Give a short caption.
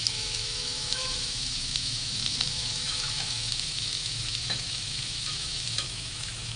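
Sliced onions and bitter gourd (karela) sizzling as they fry in hot oil, stirred with a metal spatula that scrapes and clicks against the pans now and then.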